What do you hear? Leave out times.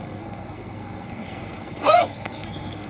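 Electric trolling motor humming steadily at low speed, with a couple of small clicks from the rod and reel.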